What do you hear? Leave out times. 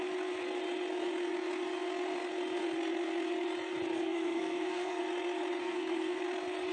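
Electric hand mixer running at a steady speed, its beaters whisking a white cream mixture in a bowl, with an even motor whine.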